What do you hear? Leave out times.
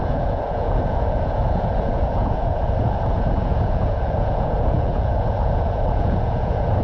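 Passenger train coach running at speed, heard from inside at the window: a steady rumble and rush of the wheels on the rails.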